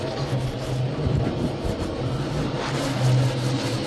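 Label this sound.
rumble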